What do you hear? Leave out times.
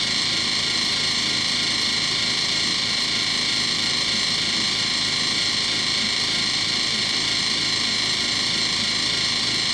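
Miele WMV960 front-loading washing machine running with a loud, steady mechanical noise and a high whine, which the owner takes for a spin and vibration fault.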